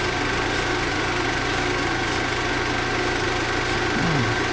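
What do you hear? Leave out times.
16mm film projector running: a steady mechanical whir with a thin, constant whine.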